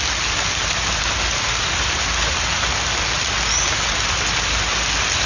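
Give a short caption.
Steady rain falling on leaves, an even hiss with occasional louder drips ticking close by.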